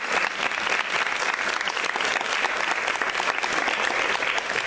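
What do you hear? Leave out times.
Audience applauding, many hands clapping steadily.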